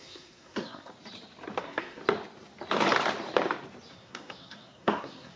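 Plastic clips snapping and hard plastic knocking as a 2009 Lincoln MKX's chrome grille is pried loose from its plastic grille assembly by hand: a few sharp clicks, with a rasping plastic scrape about three seconds in.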